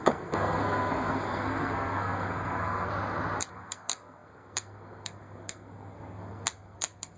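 Microwave-oven-transformer metal melter under heavy load: the rewound transformer hums and the contact buzzes and sizzles as the electrode presses on red-hot metal, cutting off abruptly about three and a half seconds in. Then the electrode touching a screw makes a string of sharp, irregular spark snaps, about nine of them.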